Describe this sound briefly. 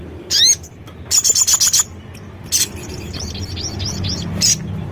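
Male sogon sunbird singing: short, loud bursts of rapid, high-pitched twittering, repeated again and again with brief pauses between them.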